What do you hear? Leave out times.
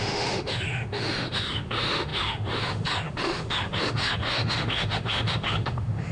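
A cat licking, a run of quick rasping strokes that come faster and faster.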